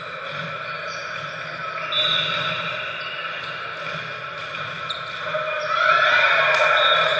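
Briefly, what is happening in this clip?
Sneakers squeaking on a hardwood gym floor, with a volleyball being struck, echoing in a large gymnasium.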